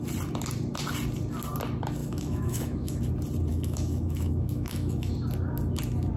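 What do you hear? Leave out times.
Plastic bag of modelling clay being handled and pulled open.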